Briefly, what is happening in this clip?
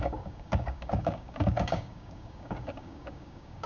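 Typing on a computer keyboard: quick runs of keystrokes.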